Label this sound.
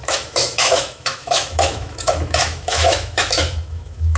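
spoon and pot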